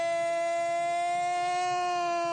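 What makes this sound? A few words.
commentator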